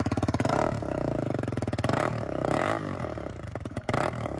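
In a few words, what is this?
motorcycle exhaust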